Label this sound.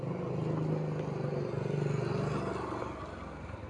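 vehicle engine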